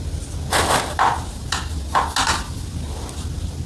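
About five short, quiet strokes of a watercolour brush mixing blue paint in a plastic palette, in two groups around one and two seconds in, over a faint steady low hum.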